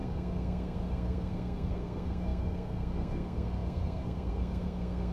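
Steady low electrical hum with a faint high whine over even background noise, with no distinct knocks or clicks.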